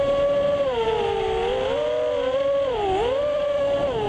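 FPV racing quadcopter's brushless motors and propellers whining steadily. The pitch sags about a second in, dips sharply around three seconds in, and drops again near the end as the throttle is eased, then climbs back.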